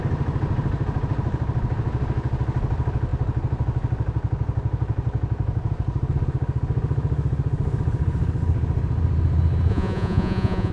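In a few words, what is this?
motorcycle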